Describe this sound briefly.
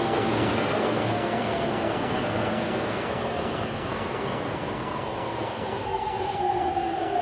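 JR East E231 series 800-subset electric train's Mitsubishi IGBT-VVVF inverter, the 'ghost inverter', whining while braking, over rolling wheel and rail noise.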